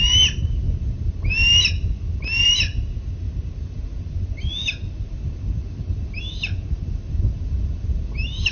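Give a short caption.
An osprey calling off the nest.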